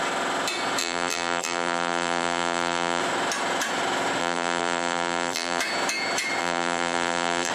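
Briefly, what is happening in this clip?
Hammer blows on a steel chisel held against a steel plate, struck irregularly in small clusters. A steady, loud machine hum runs underneath.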